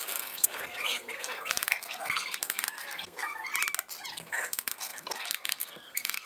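Steel bricklaying trowel scraping wet cement mortar along small hollow clay bricks, with many sharp clinks and scrapes of steel on brick.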